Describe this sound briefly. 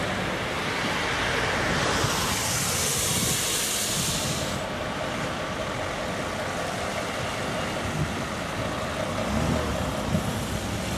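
Road traffic.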